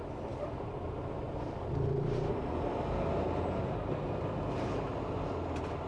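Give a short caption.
Semi truck's diesel engine running at a low, steady rumble, heard from inside the cab.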